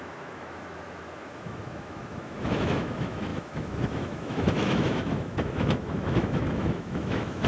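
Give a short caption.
Airbus A380's four jet engines at takeoff power, heard from behind as the airliner rolls away.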